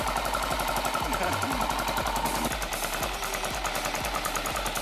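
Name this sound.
motorcycle engine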